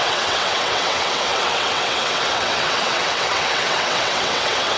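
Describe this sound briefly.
Steady rushing hiss of a small waterfall splashing onto the rocks and pool below.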